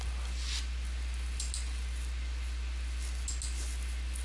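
A few faint, sharp computer mouse and keyboard clicks, two quick pairs about one and a half and three and a half seconds in, as a fillet radius of 1 mm is entered, over a steady low electrical hum.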